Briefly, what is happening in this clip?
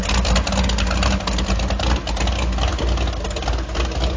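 540 cubic inch big-block Chevy V8 in a jet boat idling through open chrome headers, a steady loping run with a dense crackle.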